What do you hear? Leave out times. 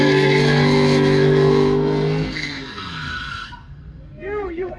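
Dodge Charger Scat Pack's V8 revving hard while spinning its rear tyres through a donut.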